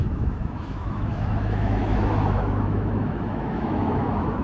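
Road traffic noise, with a vehicle passing about one and a half seconds in, its sound swelling and then fading.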